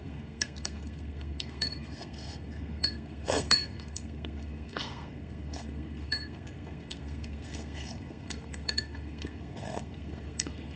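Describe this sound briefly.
A metal spoon clinking and scraping against a ceramic bowl of soup, with chewing in between. Short sharp clinks come scattered throughout.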